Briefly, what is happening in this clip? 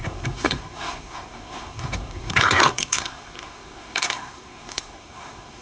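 Cast-iron bench vise being worked: irregular metallic clinks and knocks as its sliding handle is turned and the steel helmet's top is clamped between wooden blocks in the jaws.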